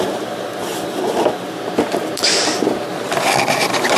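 Handling noises from the cardboard radio kit box being moved about: a few light clicks and taps, a sharper tap about two and a half seconds in, then a soft rustle near the end.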